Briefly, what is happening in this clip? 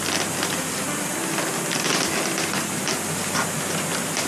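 Light scattered clicks and small scrapes of a hand nail-remover tool working under a saddle nail in the leather of a western saddle, prying it slowly up out of the saddle tree.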